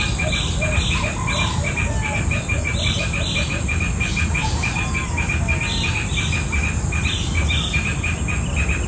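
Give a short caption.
An evening chorus of insects: a continuous high-pitched, rapidly pulsing trill over a steady high hiss, with short bird chirps and calls now and then.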